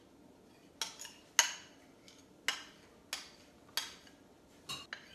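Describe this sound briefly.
A metal spoon clinking and scraping against a ceramic mixing bowl as cake batter is scraped out of it: about a dozen sharp clinks, each ringing briefly, at uneven intervals.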